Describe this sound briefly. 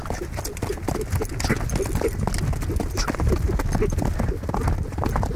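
A ridden horse's hooves clip-clopping on the ground in a continuous gait.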